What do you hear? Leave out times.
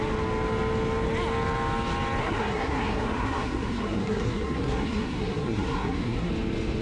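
BMW S1000RR inline-four engine running at steady highway cruising speed under heavy wind rush.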